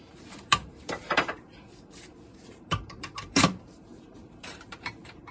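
Kitchen utensils clinking and knocking as a spoon and dishes are handled while sugar and salt go into yogurt. There are a few sharp knocks about half a second in and the loudest just under three and a half seconds in, with lighter ticks between.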